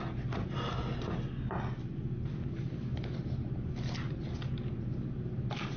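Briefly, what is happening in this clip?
Kitchen prep: a chef's knife knocking on a wooden cutting board as mushrooms are sliced.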